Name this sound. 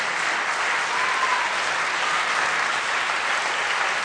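applause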